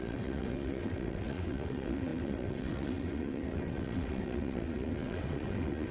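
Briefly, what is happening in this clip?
Coal hopper cars of a Union Pacific freight train rolling past, wheels clacking over the rail joints, with a steady ringing that fits the crossing's warning bell.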